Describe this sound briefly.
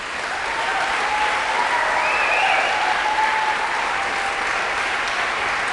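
Concert audience applauding.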